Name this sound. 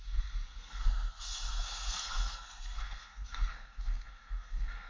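foliage rustling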